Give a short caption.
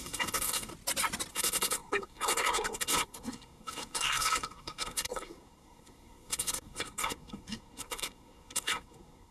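A metal spatula scraping and knocking against a steel kadai as food is stirred on a gas stove, with irregular scrapes and taps.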